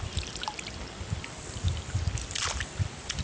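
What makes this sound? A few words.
water splashing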